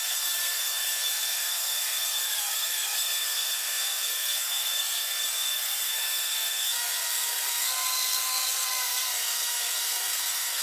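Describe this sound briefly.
Electric drill spinning a stone cylinder hone inside a cast-iron bore of a Chevy small-block 350 block: a steady motor whine over a grinding, scraping hiss as the stones cut.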